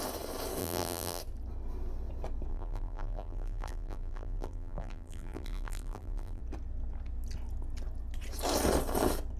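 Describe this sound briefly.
Close-miked eating of spicy ramen noodles with soft tofu: chewing and small wet clicks throughout, broken by about five long slurps of noodles.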